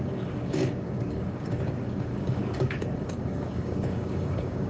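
Mouth sounds of eating a frozen ice cream bar: a handful of scattered short clicks and smacks of lips and tongue as it is licked and sucked, over a faint steady low hum.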